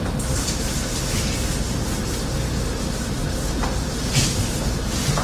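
A lump of soft coal scraped and rubbed against a wall in short scratchy strokes, over a steady faint hum of room noise.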